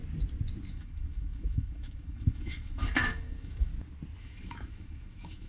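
Wood fire burning in a small stove: faint, irregular crackles and pops, the sharpest about two and a half seconds in.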